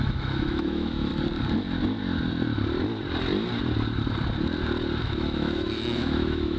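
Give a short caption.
Dirt bike engine running close to the microphone, its pitch rising and falling over and over as the throttle is opened and closed. Occasional knocks come through as the bike rides over rough ground.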